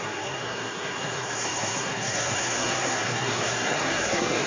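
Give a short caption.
Kintetsu 7000 series electric train departing an underground platform.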